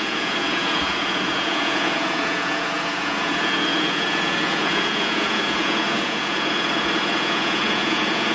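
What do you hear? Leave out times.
iRobot Roomba 960 robot vacuum running as it moves across a hardwood floor: a steady vacuum motor and brush hum with a high whine over it, dipping briefly in level a few times.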